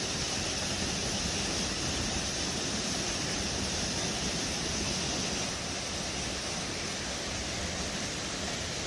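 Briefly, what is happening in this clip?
Waterfall pouring over rock and crashing into the pool below, heard close: a loud, steady rushing hiss with no break.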